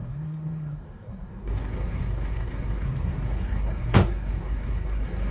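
A vehicle engine running at a steady low hum with street noise, and one sharp click about three and a half seconds in.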